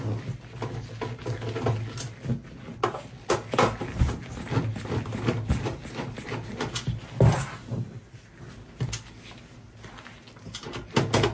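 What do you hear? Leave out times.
Hand screwdriver with a T15 Torx bit backing screws out of a steel PC case: scattered small clicks, ticks and scrapes of bit, screws and sheet metal.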